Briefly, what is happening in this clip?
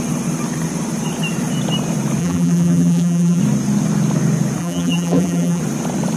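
Lakeside ambience: a steady high-pitched insect drone over a low, steady wash.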